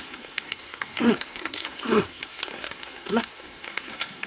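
Small crinkly clicks of a snack wrapper being picked open by hand. Three short voice-like sounds fall in pitch, about a second apart, and are louder than the clicks.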